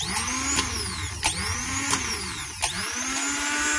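Rebuilt starter motor from a 2006 Mitsubishi Outlander, fitted with new brushes and a new Bendix drive, spinning freely on the bench with its solenoid jumped so the pinion throws out and turns. It makes a high whine whose pitch swells and falls about every second and a half, with sharp clicks along the way. It sounds good, a sign that the rebuild works.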